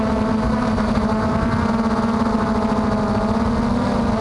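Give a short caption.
Brushless motors and propellers of an MJX Bugs 3 quadcopter whining in flight, heard up close. The pitch drifts up and down with the throttle.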